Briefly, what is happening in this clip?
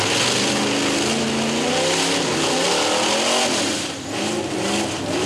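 Lifted mud truck's engine revving hard as the truck churns through a mud pit, its revs rising and falling over and over.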